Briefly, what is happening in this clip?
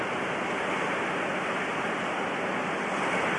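English Electric Class 50 diesel locomotive with its 16-cylinder engine running at low power, a steady rushing drone of engine and cooling fans (the 'Hoover' sound) with a faint hum underneath.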